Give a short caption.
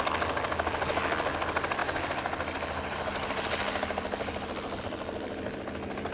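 Robinson R44 II helicopter in a low hover, its six-cylinder Lycoming piston engine and two-blade main rotor running steadily. The sound fades gradually as the helicopter hover-taxis away.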